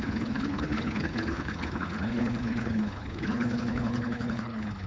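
Farm tractor engine running under load and revving up and down as it hauls a jet ski trailer out of the surf, its pitch rising and falling several times.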